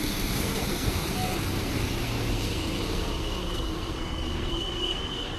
Sound effects > Vehicles
A bus arriving in Tampere, Finland. Recorded with OnePlus Nord 4.